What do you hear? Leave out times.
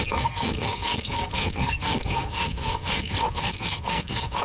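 Stone roller rubbed quickly back and forth over a grooved grinding stone (sil-nora), crushing cumin seeds into paste.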